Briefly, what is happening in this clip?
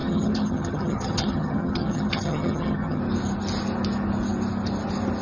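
A small blade scratching lines into a bar of dry soap: a continuous scratchy scraping dotted with tiny crackling clicks, over a steady low hum.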